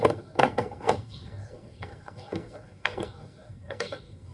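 Light clicks and taps of a screwdriver working the screws out of a motorcycle's plastic headlight cover. There is a cluster of clicks in the first second, then a few more near the end.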